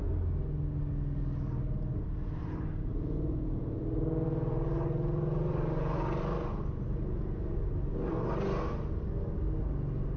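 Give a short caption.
Mustang GT's 5.0 V8 cruising in gear after an upshift, a steady engine drone with road noise.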